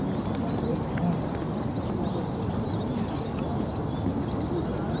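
Birds chirping continuously, many short quick calls overlapping one another, over a low background murmur of people's voices.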